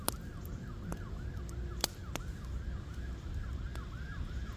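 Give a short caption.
Wood fire in a fire pit crackling with scattered sharp pops over a low rumble.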